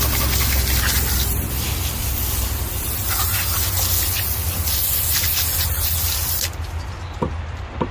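Garden hose spray nozzle hissing as water rinses a whole white bass on a plastic cutting board, cutting off suddenly about six and a half seconds in. Two sharp knocks follow, about half a second apart.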